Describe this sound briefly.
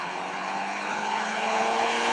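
A small hatchback race car's engine revved hard through a cone slalom, its pitch climbing and falling again and again as the driver accelerates and lifts between the gates.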